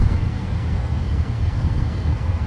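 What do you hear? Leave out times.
Low, steady rumble of city road traffic heard from a moving vehicle.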